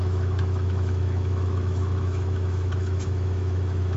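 Steady low hum of the recording setup, with a few faint, scattered ticks of a stylus drawing on a tablet screen.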